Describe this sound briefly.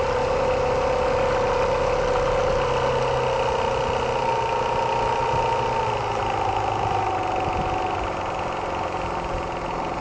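Model Martin Bayliss twin-cylinder marine steam engine running under steam.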